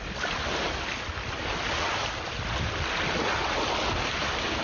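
Small waves washing on a beach, with wind rumbling on the microphone.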